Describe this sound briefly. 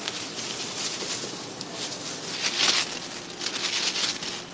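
Plastic crinkling and rustling from plastic food-service gloves and a plastic bag as spring rolls are rolled and bagged.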